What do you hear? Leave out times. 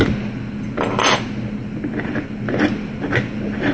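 Small metallic clicks and scrapes as a mortise lock cylinder is turned and threaded by hand into a brass mortise lock case.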